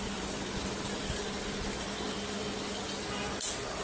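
Steady low room hum with a single sharp click about three and a half seconds in.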